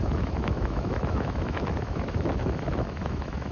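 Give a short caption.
Wind buffeting the microphone.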